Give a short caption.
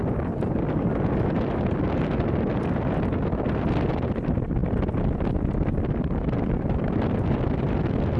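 Wind blowing across the microphone: a steady low rushing noise that fills the whole stretch.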